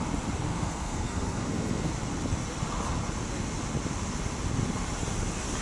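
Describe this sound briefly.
Wind buffeting the microphone of a camera mounted on a moving bicycle, a steady low rumble.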